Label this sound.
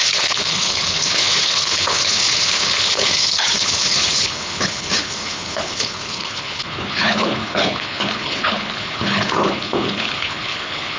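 frying food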